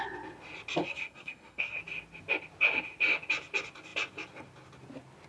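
Marker pen scribbling on paper in quick back-and-forth strokes, about three a second, each with a thin high squeak. The strokes stop about four and a half seconds in.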